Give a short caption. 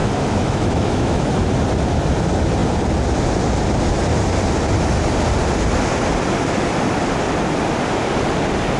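Surf breaking and washing up on a sandy beach: a steady, even rush of noise with no pauses.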